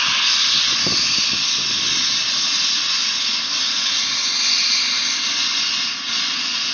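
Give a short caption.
Eurocopter EC135 helicopter's twin turbine engines and rotor running on the ground before take-off: a loud, steady high-pitched turbine whine.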